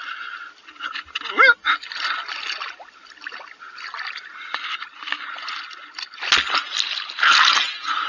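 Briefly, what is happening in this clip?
Shallow sea water lapping and trickling around a swimmer wading in over rocks, close to the microphone.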